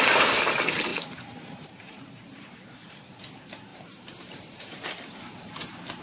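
Water poured from bamboo tubes gushing into a stone-lined pool for about a second and a half. About one and a half seconds in it gives way to a steady high-pitched whine that holds to the end, with a few faint ticks.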